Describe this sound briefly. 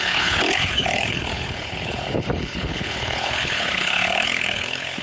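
Small motorcycle engine revving up and down repeatedly as the bike is held up on its rear wheel in wheelies.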